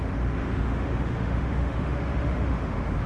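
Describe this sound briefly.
Steady low rumble of distant engines, with a faint steady hum over it.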